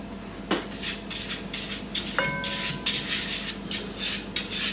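Silicone pastry brush swishing over the inside of an aluminium cake tin in quick repeated strokes, about three a second, spreading ghee to grease it; one short ringing tone about halfway through.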